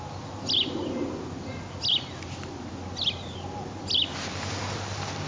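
A songbird repeating a short, sharp, falling call note four times, about once every second and a bit. A low steady hum runs underneath, and a soft hiss swells in about four seconds in.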